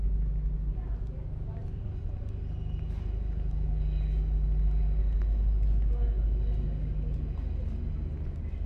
head of an island, arcades, Mitte, Berlin, Germany - walking, clogs
river traffic and another light turn of S-bahn train tracks ... seems only curves in the city are train and river curves ... rain starts
Sonopoetic paths Berlin
4 September 2015, ~16:00